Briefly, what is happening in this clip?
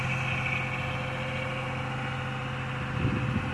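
An engine idling steadily with a low, even hum.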